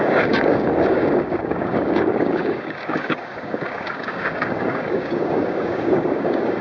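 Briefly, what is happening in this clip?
Water rushing and splashing along the wooden hull of a sailing kayak moving fast through choppy water, with strong gusty wind buffeting the microphone.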